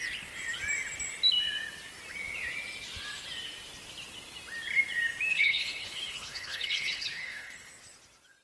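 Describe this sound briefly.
Several small songbirds singing and chirping, with overlapping short whistles, trills and quick pitch slides.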